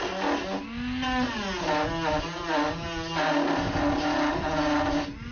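Cordless Dremel rotary tool with a sanding drum whining at high speed as it widens slots cut in a carbon-fibre tube. Its pitch sags and recovers as the drum bears into the material, about a second in and again near the end.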